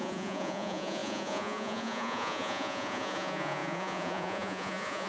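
Several stock-car engines running at once. Their pitches rise and fall, overlapping, as the cars accelerate and lift off.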